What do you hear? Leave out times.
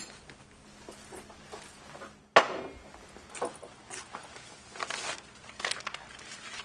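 Handling and movement sounds in a small room: scattered knocks and short rustles.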